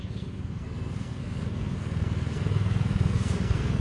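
A motor vehicle engine running, growing louder over the first three seconds and then holding.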